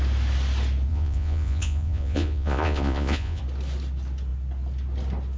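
Scattered metal knocks and clanks as an engine hanging from a hydraulic engine hoist is worked loose from the car. They sound over a steady low hum that stops near the end.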